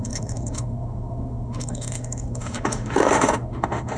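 Light clicks and clinks of costume jewelry being handled, then a short, louder crinkling rustle of a plastic zip bag about three seconds in.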